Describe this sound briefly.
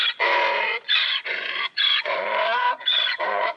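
Donkey braying.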